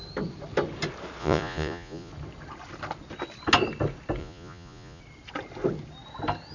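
Irregular knocks and clunks of a small boat's hull and gear as it comes alongside a larger moored boat, loudest about three and a half seconds in. A bird gives a short rising chirp three times, about three seconds apart.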